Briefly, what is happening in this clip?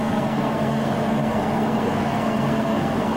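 Steady low hum with a constant hiss underneath, unchanging in level throughout.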